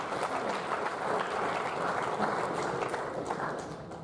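An audience applauding, a dense patter of many hands clapping that fades out near the end.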